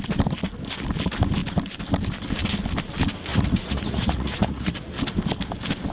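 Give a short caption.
Indistinct chatter of a group of people outdoors.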